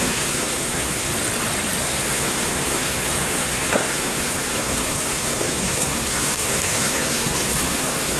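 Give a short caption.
Steady rush of running water in an Indian rhinoceros's bathing pool, with a few faint short knocks or splashes now and then.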